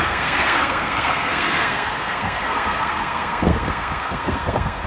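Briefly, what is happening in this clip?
Container freight train running through the station.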